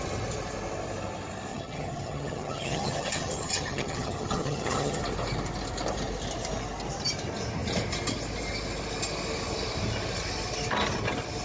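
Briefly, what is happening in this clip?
Tata Hitachi Zaxis 120 excavator's diesel engine running steadily under load, its hydraulics working the boom and bucket as it digs and loads murram.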